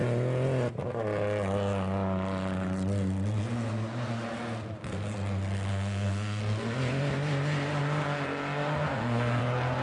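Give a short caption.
Rally car engine revving hard on a wet stage, its pitch dropping under braking and climbing again as it accelerates, with short breaks at the gear changes. A hiss of rain and tyre spray runs under it.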